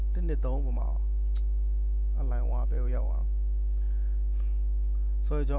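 Loud, steady low electrical mains hum on the recording, with a few short stretches of a man's speech over it.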